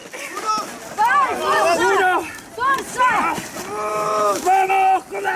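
Several people shouting encouragement in quick, overlapping calls during a tug-of-war pull.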